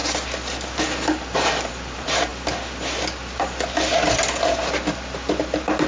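Cardstock being handled as a paper trim band is wrapped and pressed around a paper box: irregular rustling and light taps, over a faint steady low hum.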